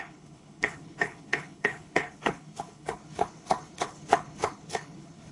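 Kitchen knife chopping parsley on a wooden cutting board: the blade knocks on the wood in an even rhythm, about three strokes a second, with a short pause near the end.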